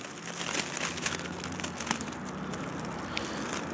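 Footsteps crunching on gravel, small scattered clicks, over a steady low hum.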